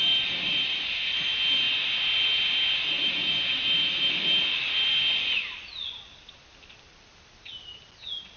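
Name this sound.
motor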